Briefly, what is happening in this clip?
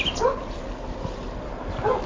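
Wild birds singing and calling: quick high chirps and short downward whistles, mixed with short lower calls that repeat in small groups of two or three.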